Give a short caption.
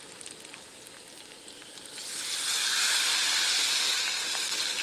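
Battered vegetables deep-frying in a small pot of hot oil.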